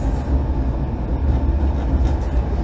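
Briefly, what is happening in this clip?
Tram running along street track, heard from the driver's cab: a steady low rumble of steel wheels on the rails with a few light clicks.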